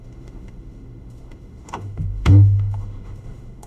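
Computer keyboard and mouse clicks, a few light scattered clicks, with one much heavier thump about two and a half seconds in.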